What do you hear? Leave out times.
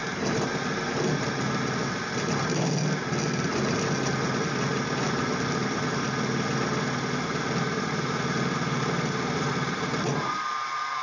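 Small benchtop milling machine (Sieg mini mill) with its spindle motor whining while an end mill cuts a pocket in a metal block.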